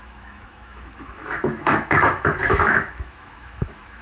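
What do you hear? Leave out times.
Small pets tussling with a pink toy on carpeted stairs.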